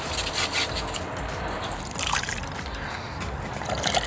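Diesel sloshing and trickling as the old fuel filter canister is tipped out through a funnel into a glass jar, with a few light handling clicks in the first half.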